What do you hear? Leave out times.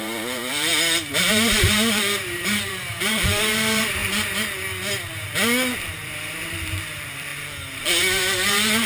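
KTM SX 105 two-stroke dirt bike engine, revved hard and shut off again and again as it is ridden around a motocross track, with a steady rush of wind noise.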